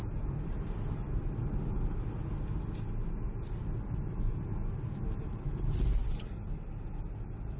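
Road noise from inside a moving car's cabin: a steady low rumble of engine and tyres, with a brief louder swell about six seconds in.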